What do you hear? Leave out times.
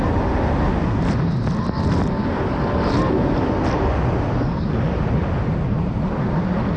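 Stand-up jet ski engine running hard at speed, heard from the rider's helmet with water and wind rushing. A steady high whine rises above the noise now and then.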